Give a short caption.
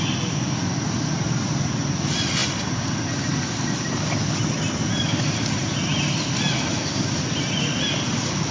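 Outdoor ambience.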